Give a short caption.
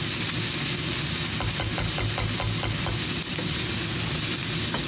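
Ground pork, onion and tomato sizzling in a cast-iron pan as a wooden spatula stirs them.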